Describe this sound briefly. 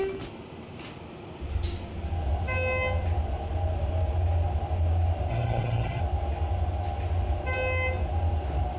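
Elevator car descending.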